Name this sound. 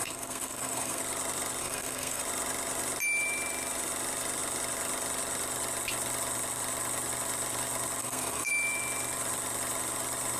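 sound effects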